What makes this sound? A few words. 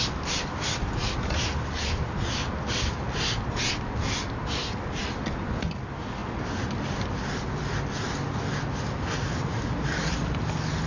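spray bottle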